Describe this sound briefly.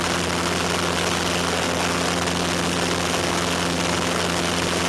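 Cessna 172's piston engine and propeller running steadily in flight, heard from inside the cabin: a constant hum of several pitches under a loud rush of wind.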